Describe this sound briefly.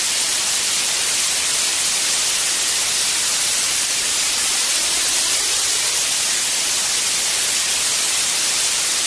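Television static from a no-signal channel: a steady, even hiss that is strongest in the treble.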